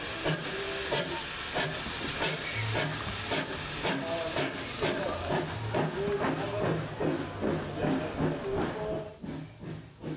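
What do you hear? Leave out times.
Pannier tank steam locomotive with a steady hiss of steam while standing.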